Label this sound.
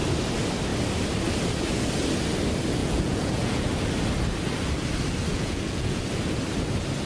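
ocean waves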